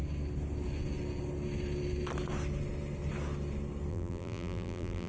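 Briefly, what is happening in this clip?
A steady low mechanical hum.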